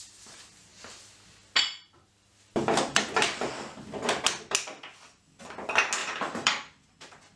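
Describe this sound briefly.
Barbell weight plates being lifted, slid and set down on a wooden workbench, giving irregular knocks and clanks as they hit each other and the wood, a few with a short metallic ring.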